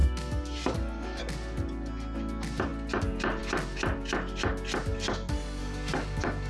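Chef's knife dicing apple on a wooden cutting board, the blade knocking the board: one cut about half a second in, then a quick run of strokes about four a second, then a few more near the end.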